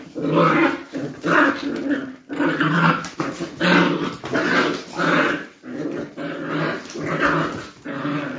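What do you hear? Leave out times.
Puppy growling in play while tugging at a toy.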